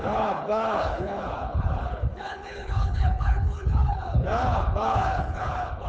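A loud crowd of men chanting and shouting slogans in unison. There are rising-and-falling shouted calls near the start and again about three-quarters of the way through, with a steadier held chant in between.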